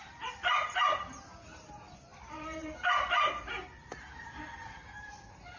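A dog barking: two quick barks about a second in, then two more about three seconds in.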